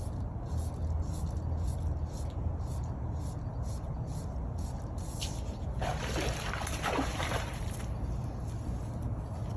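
Water splashing and sloshing for about two seconds, beginning about five and a half seconds in, over a steady low hum and faint, regular ticking.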